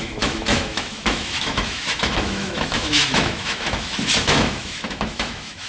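Plastic squeegee scraping vinyl wrap onto a race car body panel while the backing sheet is peeled away, making irregular crackles, rubs and pops that thin out near the end.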